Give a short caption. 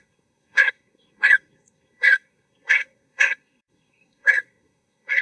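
Pied avocet calling.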